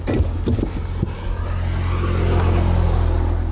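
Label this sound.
car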